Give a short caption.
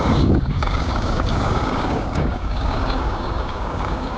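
Wind buffeting the microphone over the steady rumble of a mountain bike's tyres on a dirt downhill trail, ridden at speed.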